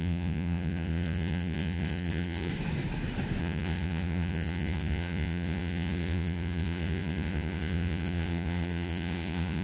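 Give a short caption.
Wagons of a long mixed freight train rolling steadily past: hopper cars, gondolas, container flats and tank cars, their steel wheels running over the rails.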